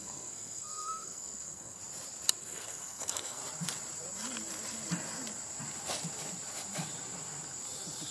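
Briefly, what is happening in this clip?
Steady, high-pitched insect drone, with a few sharp clicks standing out above it.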